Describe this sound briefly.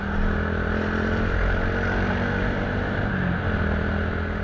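Motorcycle engine running steadily in traffic, with wind and road noise.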